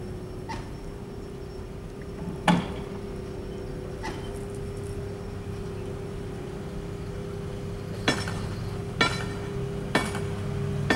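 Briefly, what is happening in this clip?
EP1M electric locomotive pulling a passenger train away from a standstill. A steady electric hum is joined by a whine that rises in pitch as the train gathers speed, growing louder as it comes close.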